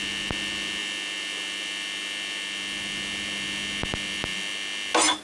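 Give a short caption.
DMZ-Universal electrode puller running through a pipette pull, with a steady electrical hum throughout.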